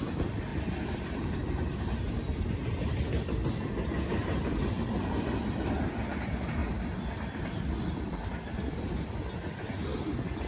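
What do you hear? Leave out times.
Freight train cars rolling past at speed: a steady heavy rumble with the clickety-clack of steel wheels over the rails and crossing, while the crossing's warning bells keep ringing.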